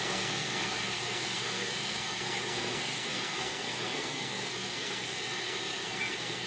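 Electric food processor running steadily, its blade chopping dried coconut, walnuts and medjool dates into crumbs that are just starting to stick together, with an even motor hum under the grinding.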